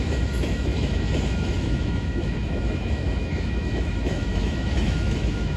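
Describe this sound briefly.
Covered hopper cars of a Union Pacific freight train rolling past close by: a loud, steady rumble of wheels on rail with some clickety-clack, and thin steady high tones above it.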